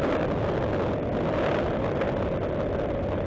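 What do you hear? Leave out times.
Heavy wind buffeting the microphone of a motorbike riding along a road at speed, with the engine's steady drone underneath.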